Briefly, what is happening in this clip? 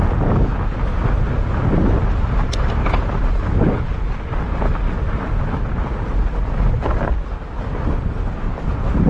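Salsa Bear Grease fat bike ridden fast over a snowy trail: a steady low rumble of wind buffeting the microphone and the wide tyres rolling over snow, broken by frequent knocks and rattles as the bike hits bumps.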